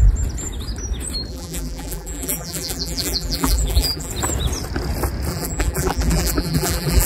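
A horse's hoofbeats on a chipped arena surface, growing clearer toward the end as the horse comes closer. Birds chirp in short high glides through the middle.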